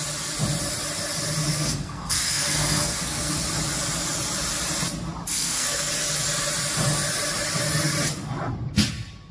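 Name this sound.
paint sprayer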